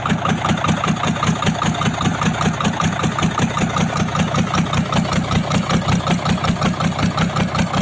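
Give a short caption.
Cummins diesel engine idling steadily on a stand, its exhaust manifold removed, so the exhaust comes straight out of the open ports in a rapid, even pulsing.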